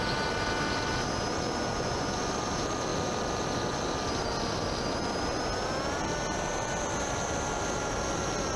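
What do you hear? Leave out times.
Motor and propeller of an FPV model aircraft heard through its onboard camera: a steady whine over a rush of air.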